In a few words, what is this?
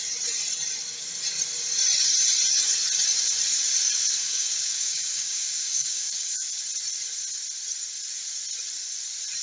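pressure cooker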